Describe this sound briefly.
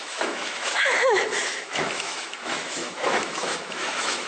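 Footsteps scuffing and knocking irregularly on concrete stairs and floor in a narrow passage.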